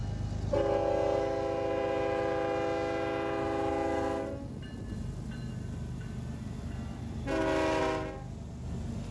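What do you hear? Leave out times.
Union Pacific freight locomotives sounding a multi-note air horn in three blasts, long, short, long.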